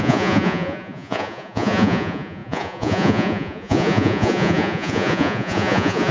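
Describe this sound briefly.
B509 Mascleta firework going off.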